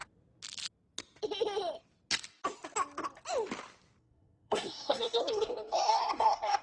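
Babies laughing: a few short breathy giggles at first, then bursts of high-pitched baby laughter that run together into one long stretch of laughing from about four and a half seconds in.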